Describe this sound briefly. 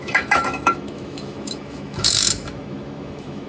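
Ratchet wrench clicking in several short strokes while bolting a ball joint to a steel control arm held in a vise.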